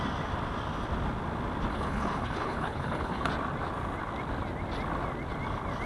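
Water rushing and splashing against the small hull of an IOM radio-controlled model yacht under sail, with wind buffeting the on-board action camera's microphone. A single sharp click comes about three seconds in.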